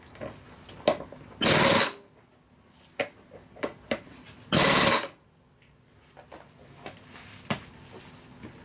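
Pneumatic impact wrench fired in two short bursts about three seconds apart, most likely tightening the rear axle nut of a scooter, with clicks and knocks of tools in between.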